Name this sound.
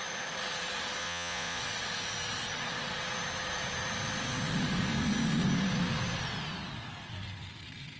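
angle grinder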